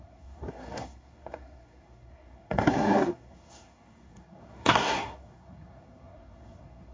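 Handling noise as a clear acrylic display cover is lifted off a small wooden diorama base: two short rubbing, scraping sounds about two seconds apart, with a few faint taps and rustles before them.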